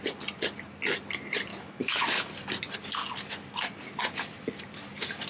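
Close-miked chewing: a person eating a mouthful of food, with many small, wet smacks and clicks of the mouth. A brief, louder noise comes about two seconds in.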